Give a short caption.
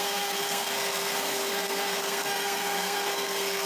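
Mr. Coffee IDS77 blade coffee grinder running a fine grind.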